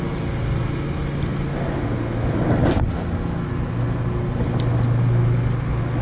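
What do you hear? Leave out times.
Road traffic crossing the bridge overhead: a steady low rumble that swells as vehicles pass.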